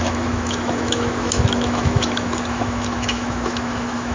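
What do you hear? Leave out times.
Close-miked chewing and biting of fried chicken.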